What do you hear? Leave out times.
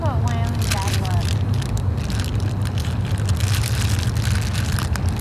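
A steady low rumble.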